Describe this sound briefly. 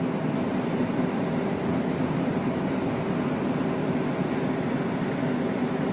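Rubber-tyred Montreal Metro train heard from inside the car as it accelerates out of a station.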